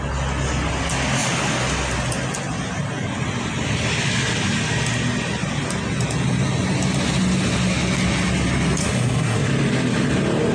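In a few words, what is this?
vehicle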